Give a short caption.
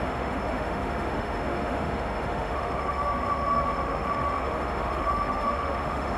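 Passenger coaches rolling slowly along the platform road, their wheels and bogies giving a steady rumble.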